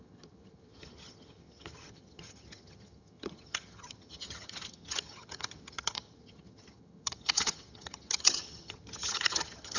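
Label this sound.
pack wrapper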